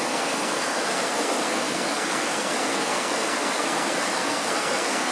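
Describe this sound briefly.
Kirowa Woda, a Tatra mountain stream, rushing steadily: an even, unbroken hiss of flowing water.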